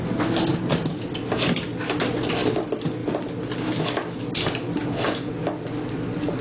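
Scattered light clicks and clinks of small hard objects, irregular, with one sharper knock about four and a half seconds in.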